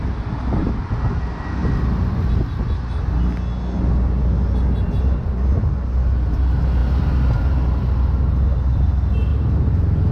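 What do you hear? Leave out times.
Auto-rickshaw engine running steadily while under way in city traffic, heard from the open passenger cab with the road and traffic noise around it.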